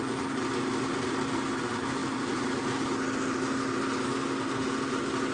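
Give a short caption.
Blendtec Classic 570 blender running a smoothie cycle.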